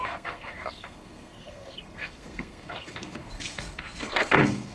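Birds chirping in the background, and about four and a half seconds in a small dog barks once, short and loud.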